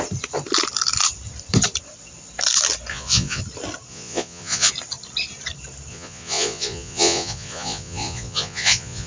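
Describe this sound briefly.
A person eating crab close to the microphone: crab shell cracking and crunching, with chewing in between, in uneven bursts of sharp cracks.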